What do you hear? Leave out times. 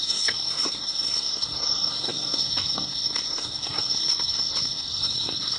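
Steady, high-pitched chorus of night insects trilling, with scattered small clicks and chewing from people eating.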